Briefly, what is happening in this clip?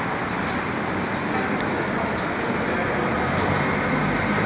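Steady light rain: an even hiss with scattered faint drop ticks.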